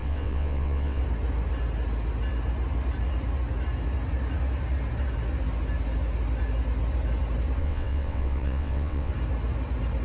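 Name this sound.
diesel locomotive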